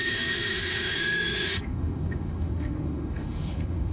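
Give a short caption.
Electric ducted fans on a self-balancing wooden board running with a high whine, their pitch wavering as the PID controller speeds them up and slows them down to keep the board upright.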